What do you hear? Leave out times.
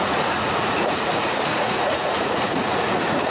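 Narrow-gauge Alishan Forest Railway carriages running along the track, heard from an open carriage window: a steady rumble and clatter of wheels on rails.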